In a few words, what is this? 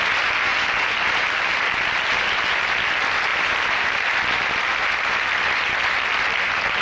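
audience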